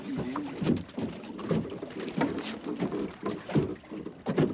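Waves slapping and knocking against the flat-bottomed plywood hull of a Goat Island Skiff as the dinghy tacks, with irregular bangs over a steady wash of water and wind.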